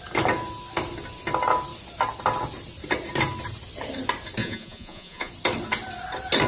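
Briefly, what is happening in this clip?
Hand tools and metal parts clicking and clinking as a cover is unbolted and lifted off a Honda TMX 125 Alpha engine.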